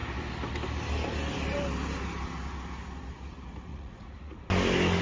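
Roadside motor-vehicle engine and traffic noise, a steady low rumble. About four and a half seconds in it jumps suddenly louder, with a steady low engine hum.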